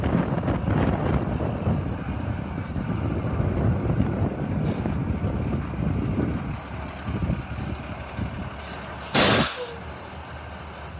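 Tandem-axle diesel dump truck's engine running as the truck rolls up and stops, then one short, loud hiss of air from its air brakes about nine and a half seconds in, after which the engine runs quieter.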